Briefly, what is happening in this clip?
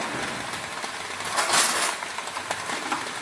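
Steady hiss and rumble of a gas stove burner heating a foil-wrapped fish on a wire grill rack.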